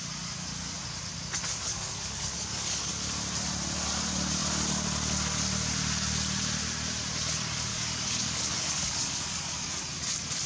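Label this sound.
engine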